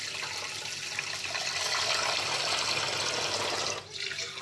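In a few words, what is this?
water tap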